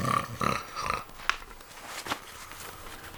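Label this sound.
man grunting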